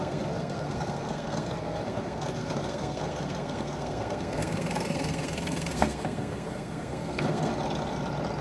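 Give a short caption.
Benchtop drill press motor running steadily while a twist bit drills holes through a wooden board.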